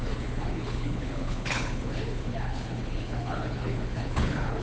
vancouver, granville island, emily carr institute, cafe
students in the evening at the emily carr art institute cafe
soundmap international
social ambiences/ listen to the people - in & outdoor nearfield recordings